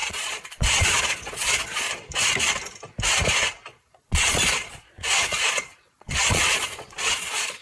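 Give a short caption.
Garden trampoline being jumped on.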